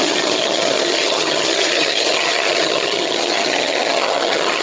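Steady noise of a loaded coal train running away down the track, wheels on rail and the rear diesel locomotive receding, fading only slightly.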